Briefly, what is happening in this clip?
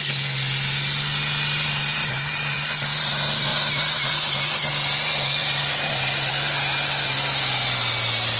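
Diesel farm tractor engine at full throttle in a tractor pull, hauling a weight-transfer sled and putting out black smoke, with a steady, loud engine note.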